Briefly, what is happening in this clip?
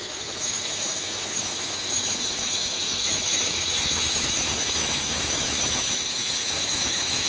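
Angle grinder fitted with a diamond core bit cutting a round hole in ceramic floor tile: a steady high whine over a grinding rasp, dipping briefly a few times.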